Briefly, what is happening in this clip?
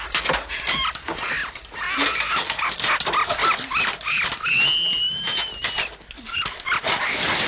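Horror-film fight effects: a small monster's shrill squeals and shrieks among rapid knocks and thuds of a struggle.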